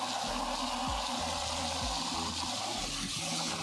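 Garden hose spray nozzle jetting water into a plastic bucket, a steady hiss of water filling the bucket and stirring in powdered fertilizer.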